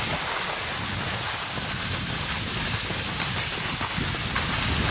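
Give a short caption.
Wind buffeting the microphone of a moving skier.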